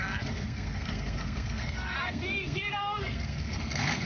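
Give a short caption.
Low, steady engine rumble from parade vehicles rolling slowly past, under continuous crowd chatter and children's voices.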